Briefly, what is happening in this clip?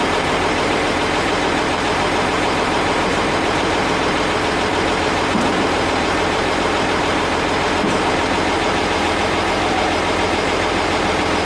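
Mercedes-Benz Unimog U1600's OM366 diesel engine running while it drives the hydraulics that raise the tipping rear body.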